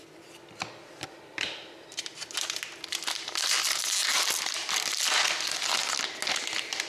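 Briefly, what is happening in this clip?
A foil trading-card pack is torn open and crinkled by hand. A few scattered crackles come first.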